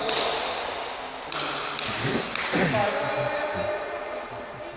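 Futsal ball kicked and bouncing on a sports-hall floor: sharp knocks at the start, then three more around one and a half to two and a half seconds in, ringing in the echoing hall. Players' short shouts come with them, one at the start and another just after two and a half seconds in.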